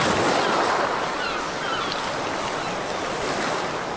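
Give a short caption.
Sea waves washing in steadily.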